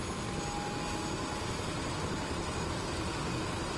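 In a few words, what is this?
helicopter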